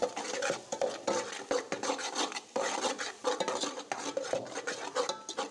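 Metal spoon stirring and scraping a thick onion-tomato masala around a metal cooking pot, with rapid repeated scrapes and clinks against the pot's sides and bottom.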